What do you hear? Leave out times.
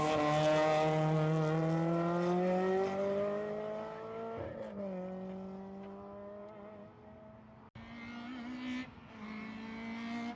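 Hillclimb race car engines at high revs, pitch climbing and dropping with gear changes and lifts off the throttle.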